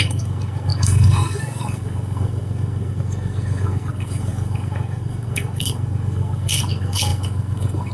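Steady low drone of the fishing boat's engine, with scattered clicks and rubbing from the phone being handled close to the microphone.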